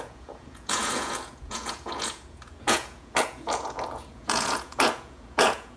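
A string of fart sounds: a dozen or so short sputters with gaps between them, then a longer, louder one near the end. She blames them on the beans she ate.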